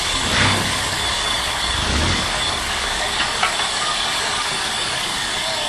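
JNR Class 8620 steam locomotive No. 8630 standing at rest and hissing steam, with two louder gusts about a second and a half apart near the start.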